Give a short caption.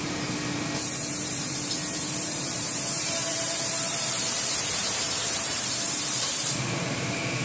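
Automatic edge banding machine running with a steady mechanical hum.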